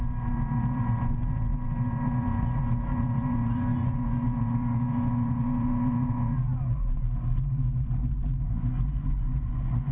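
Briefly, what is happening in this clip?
Motorboat engine running steadily under load while towing, over the rush of water from the wake.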